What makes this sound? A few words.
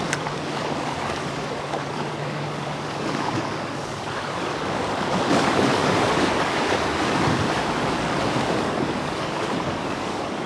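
sea waves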